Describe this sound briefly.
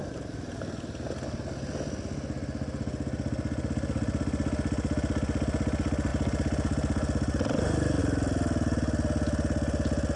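Motorcycle engine idling steadily.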